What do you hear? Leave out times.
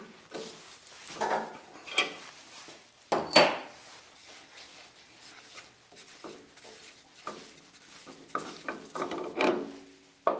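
Handling noises from parts being taken off, set down and slid about: irregular knocks, taps and rubbing.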